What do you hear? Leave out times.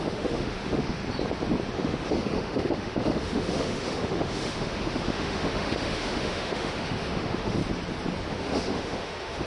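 Wind buffeting the microphone: a steady, fluctuating rumble and rustle.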